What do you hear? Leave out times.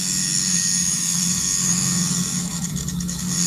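Coil tattoo machine buzzing steadily while it works ink into the skin of a back.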